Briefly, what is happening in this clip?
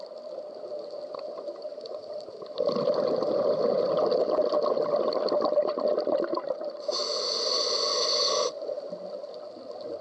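Scuba diver breathing through a regulator underwater.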